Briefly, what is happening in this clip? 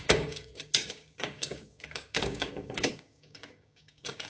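Irregular clicking and knocking.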